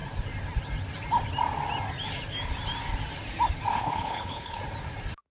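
Outdoor bush ambience: birds chirping and calling, two longer buzzy calls among them, over a low rumble. It cuts off abruptly near the end into silence.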